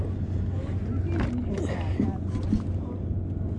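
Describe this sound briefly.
Steady low hum with light rustling and handling clicks, as a sleeve rubs against the microphone, under faint distant voices.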